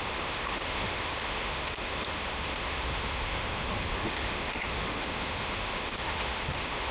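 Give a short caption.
Small wooden jigsaw puzzle pieces clicking against each other and the table as hands sort and slide them.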